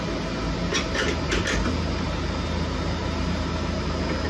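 Four quick sharp clicks and knocks of hard 3D-printed plastic parts being set into place on a 3D printer's top frame, bunched between about one and two seconds in, over a steady low machine hum.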